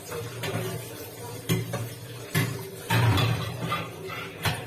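Steel utensils clinking and knocking against each other in a kitchen sink as dishes are washed, a series of sharp clanks with the loudest about two and a half seconds in.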